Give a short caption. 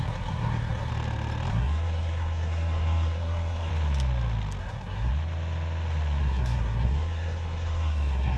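Diesel engine of a compact track loader running under hydraulic load, its speed sagging and recovering over and over as the machine pushes and shakes trees.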